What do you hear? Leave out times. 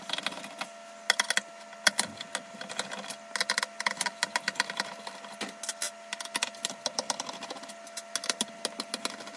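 Rapid, irregular small clicks and ticks of a screwdriver backing screws out of a plastic car centre console, with plastic wiring clips and connectors being worked loose. A faint steady tone runs underneath.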